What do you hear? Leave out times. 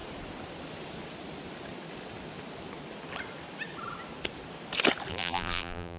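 Steady rush of flowing river water.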